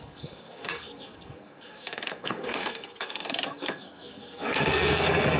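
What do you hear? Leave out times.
KTM 625 SMC's single-cylinder four-stroke engine being kick-started on its first start after about five years of storage: a few sharp clicks and knocks from the kick-start strokes.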